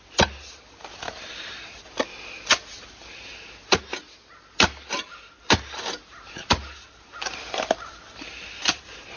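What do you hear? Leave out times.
Kobalt steel clamshell post-hole digger jabbed repeatedly into a post hole.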